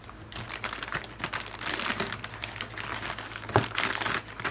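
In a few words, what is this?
paper mailer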